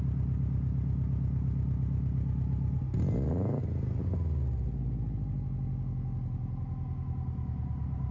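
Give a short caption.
Car exhaust idling steadily through an Xforce 2.5-inch pipe and straight-through oval muffler.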